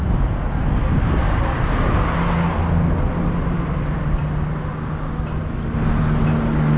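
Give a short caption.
Car engine and road noise of a car being driven, the engine note stepping up and down in pitch as it speeds up and changes gear.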